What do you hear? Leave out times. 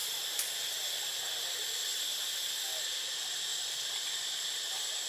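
Steady high-pitched drone of an insect chorus, unbroken throughout.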